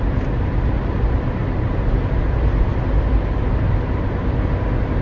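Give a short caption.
Steady low mechanical rumble with a faint constant hum, like distant engines heard outdoors; it does not change in level throughout.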